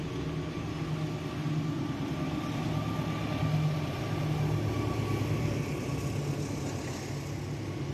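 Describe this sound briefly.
Indonesian passenger train of stainless-steel coaches passing at close range.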